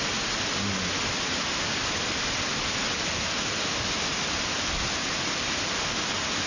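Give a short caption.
Smith Falls waterfall pouring onto rocks: a steady, even rush of falling water.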